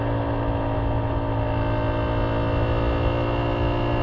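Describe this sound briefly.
Honda C70's single-cylinder four-stroke engine running through a banana-style ('pisang') exhaust while cruising. Its pitch sags and picks up again a couple of times as the throttle eases and opens, over a low wind rumble on the microphone.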